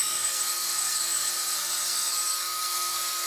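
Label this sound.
router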